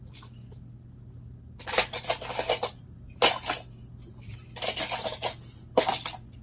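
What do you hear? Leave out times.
Small die-cast Hot Wheels toy cars clicking and clattering against each other as hands rummage through a case of them, in several short rattling bursts.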